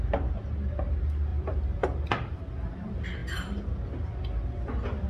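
A long wooden sushi board knocking and clacking against a table as it is set down, several sharp knocks in the first two and a half seconds, then a short rustle, over a steady low hum.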